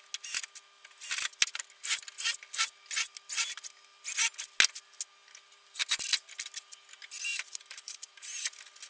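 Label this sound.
hand tool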